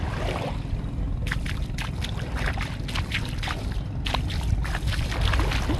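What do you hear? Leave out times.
Beach ambience: steady low wind rumble on the microphone, with faint lapping and trickling of shallow water at the shoreline.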